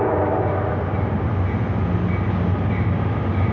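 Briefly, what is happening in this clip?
Air horn of a Norfolk Southern GE AC44C6M diesel locomotive sounding two long blasts.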